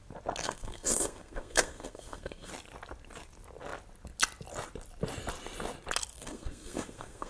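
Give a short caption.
Close-up eating sounds of a person biting into and chewing chicken by hand: wet mouth sounds and irregular sharp clicks.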